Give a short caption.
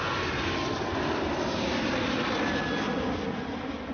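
Boeing 737 airliner's jet engines at takeoff power as it lifts off and climbs away.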